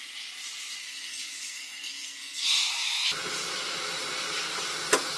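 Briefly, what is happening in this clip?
Gas stove burner hissing under an enamel bowl of water.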